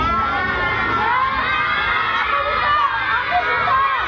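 A crowd of young children shouting and cheering together, many high voices overlapping at once.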